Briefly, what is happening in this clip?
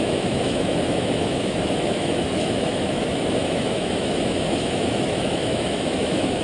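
A waterfall and mountain torrent rushing steadily, an even roar of water.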